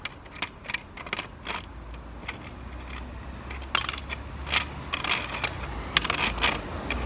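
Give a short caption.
Irregular clicks, taps and scrapes of a long-handled metal grabber tool working along the top of a stone wall.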